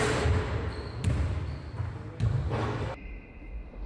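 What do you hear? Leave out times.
Basketballs bouncing on a sports-hall floor during a game, a few loud, separate bounces echoing in the large hall.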